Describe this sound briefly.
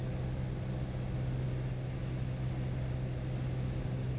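Cessna 172's piston engine and two-bladed propeller running at steady power, heard from inside the cockpit as a loud, even drone with a strong low hum that holds one pitch throughout.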